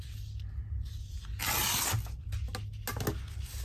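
An old book page being torn along a clear deckle-edge tearing ruler: one quick rip lasting about half a second, midway through. A couple of light clicks follow shortly after.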